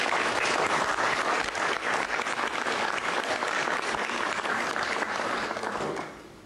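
Audience applauding for about six seconds, then dying away near the end.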